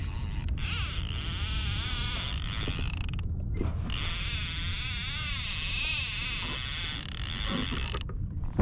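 Fishing reel drag screaming as a hooked fish strips line on a fast run. The high zing wavers in pitch, breaks off briefly just under half a second in and again for about half a second a third of the way through, then stops about a second before the end.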